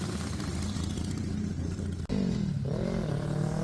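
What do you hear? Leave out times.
Motorcycles riding past, engines running with a steady low drone and revving up as they accelerate away.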